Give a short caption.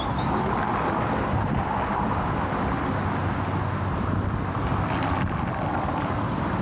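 Wind rushing over the microphone outdoors, a steady rumbling hiss.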